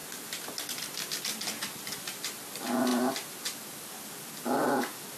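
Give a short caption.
Chihuahua's claws ticking faintly on the floor as she dances.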